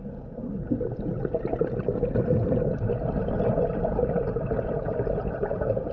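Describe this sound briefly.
Scuba diver breathing through a regulator underwater, in slow cycles.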